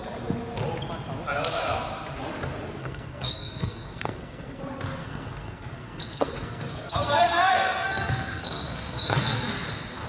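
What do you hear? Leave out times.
A basketball bouncing on a wooden indoor court during a game, with players' voices calling out, in the reverberant sound of a large sports hall.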